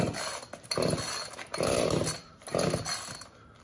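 Gasoline chainsaw's recoil starter pulled hard about five times in quick succession, each pull a short whirring rasp of the engine turning over. The engine does not catch.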